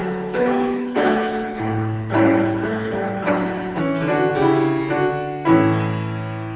alljährliches klavier vorspiel der Klavierschüler in der schulaula.hier: die weihnachtslieder auswahl
soundmap nrw - weihnachts special - der ganz normale wahnsinn
social ambiences/ listen to the people - in & outdoor nearfield recordings
waldorfschule, aula